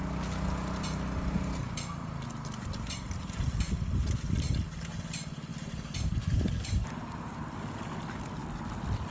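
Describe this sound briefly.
Small engine of a sealcoat tank-and-pump rig running steadily while liquid sealer is pumped through a hose wand into a bucket.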